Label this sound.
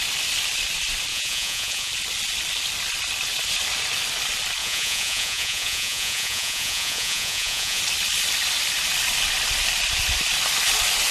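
frying food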